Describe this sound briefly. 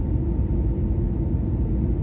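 Steady cabin noise inside an Airbus A320 airliner descending on its landing approach: an even rush of engine and airflow noise, deepest and loudest in the low range, with a thin steady whine above it.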